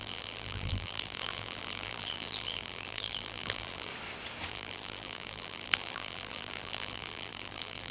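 Steady, high-pitched insect chorus, with a few short bird chirps over it and a low thump about half a second in.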